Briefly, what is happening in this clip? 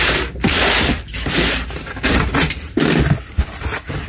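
Box cutter slicing through the packing tape on a corrugated cardboard shipping box, a scratchy rasp.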